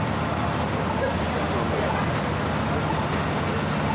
Willoughby St, Brooklyn, NY, USA - Street ambiance near a pizza joint
Street ambiance next to a pizza joint, Brooklyn Downtown.